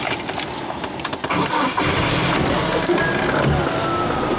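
Sharp clicks and knocks in the cab, then a Great Wall vehicle's engine starting about two seconds in and running on, with a faint whine that slowly falls in pitch.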